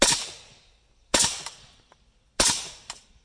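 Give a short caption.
Suppressed AK47 firing Brown Bear 196-grain subsonic 7.62x39 rounds.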